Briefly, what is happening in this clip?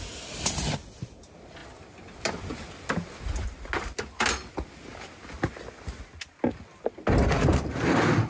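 Rustling of sleeping bags, pillows and tent fabric as bedding is handled and packed, with scattered clicks and knocks.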